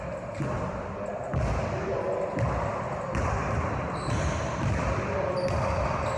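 Basketball bouncing on a hardwood gym floor, a separate thud about once a second.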